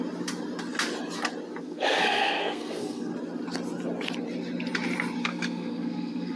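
Steady low hum with a few faint clicks, and a short breathy exhale a little after one and a half seconds in.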